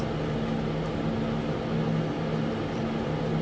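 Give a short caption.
Steady low mechanical hum from a running appliance.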